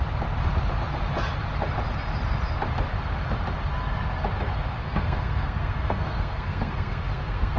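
Narrow-gauge steam train running past, a steady rumble with scattered clicks of wheels over the rail joints.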